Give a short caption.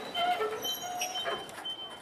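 Heritage train of maroon coaches rolling along a platform, steady wheel-on-rail rumble.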